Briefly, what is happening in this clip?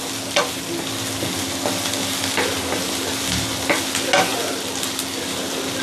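Sliced onions frying in oil in a non-stick kadai with a soft sizzle.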